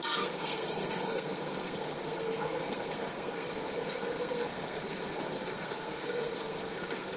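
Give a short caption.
Metal spoon clanking against a stainless steel saucepan while stirring.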